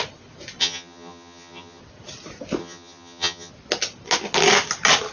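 Plastic food containers being handled and opened: a series of sharp plastic clicks and knocks, sparse at first and clustering into several loud clatters near the end.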